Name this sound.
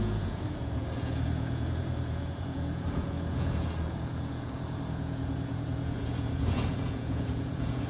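bus engine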